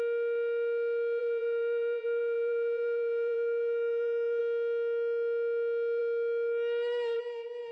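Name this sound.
conch shell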